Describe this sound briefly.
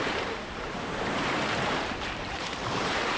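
Surf washing onto a beach, with wind buffeting the microphone.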